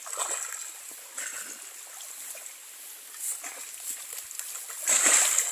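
Sambar deer wallowing in a muddy puddle, sloshing the water in a few short splashes, the biggest splash about five seconds in as it shifts its body.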